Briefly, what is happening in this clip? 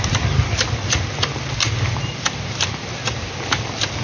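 Manual hedge shears snipping leaves and twigs off a ficus.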